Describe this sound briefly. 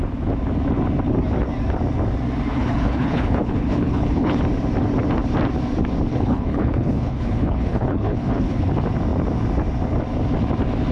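A fishing boat's engine running steadily, with wind buffeting the microphone and a few brief knocks.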